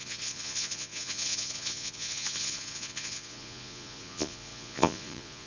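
Stiff bristle brush scrubbing a small rusty metal model-car part in soapy water, a dense scratchy rasping that stops about three and a half seconds in. Then two short knocks on a hard surface, the second louder.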